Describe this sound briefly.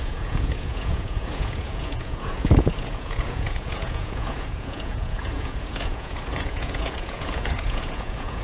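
Wind buffeting the microphone of a cyclist's camera during a hard uphill ride, a steady low rumble.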